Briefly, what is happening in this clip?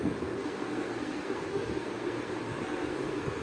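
Chopped green beans frying in oil in a steel pan, a steady sizzle, with a few faint scrapes of a steel spoon stirring them.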